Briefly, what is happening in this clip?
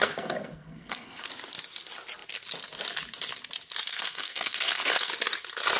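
A foil trading card pack crinkling and tearing as it is opened by hand.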